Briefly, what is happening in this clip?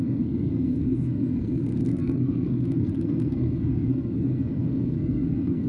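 Steady cabin noise inside a Boeing 737 airliner during its descent: a constant low rumble of the engines and rushing air, with a faint steady high tone above it.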